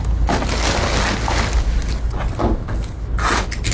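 Cardboard trading-card boxes being handled and set down on a table, with a few sharp knocks and some rustling of plastic wrap. The loudest knock comes about two and a half seconds in.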